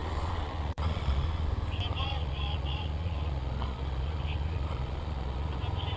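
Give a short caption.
Motorcycle engine and wind noise picked up by a bike-mounted camera while riding at town speed: a steady low rumble.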